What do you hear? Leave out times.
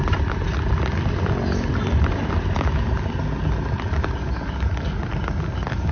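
Rain falling steadily, with wind rumbling on the microphone and sharp taps scattered irregularly through it.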